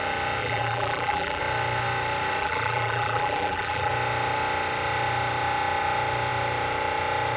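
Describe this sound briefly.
Hydraulic press pump motor running with a steady hum while the ram squeezes toilet paper.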